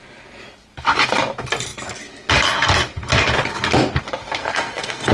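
Metal hand tools clinking and clattering as they are handled on the workbench, a rapid run of sharp metallic clicks starting about a second in.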